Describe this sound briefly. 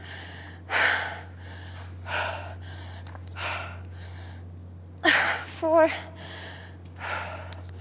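A woman breathing hard and forcefully under exertion during one-legged pistol squats.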